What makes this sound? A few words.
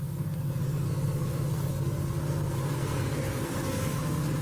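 diesel locomotive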